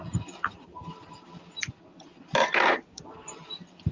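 A few light clinks and clicks of small objects being handled, then a louder clattering burst, in two quick parts, about two and a half seconds in.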